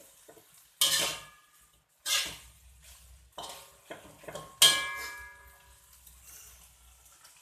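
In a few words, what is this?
wok and spatula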